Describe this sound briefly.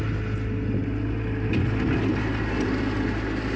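Bobcat skid-steer loader's engine running steadily as the machine drives forward and pushes snow with its bucket.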